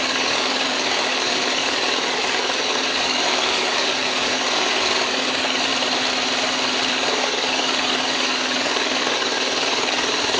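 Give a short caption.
Electric hand blender with a whisk attachment running at a constant speed in a bowl of egg as oil is drizzled in to emulsify it into mayonnaise. It gives an even motor whine with a low steady hum.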